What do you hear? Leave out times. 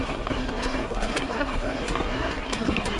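Mountain bike ridden fast along a rough dirt trail: steady tyre and air rush, with frequent clicks and knocks of the chain and frame rattling over bumps.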